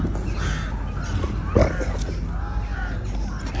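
A crow cawing a few times in the background over a steady low outdoor rumble, with one short, sharp, louder sound near the middle.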